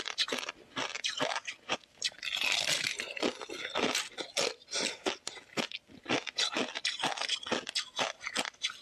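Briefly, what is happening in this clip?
Thin sheets of clear ice being bitten and chewed: a dense, continuous run of sharp crunches and crackles.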